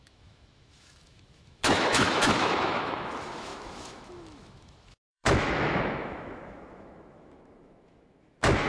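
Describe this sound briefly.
Panzer Arms M4 12-gauge semi-automatic shotgun firing 00 buckshot.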